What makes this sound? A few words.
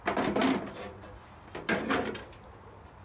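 tailgate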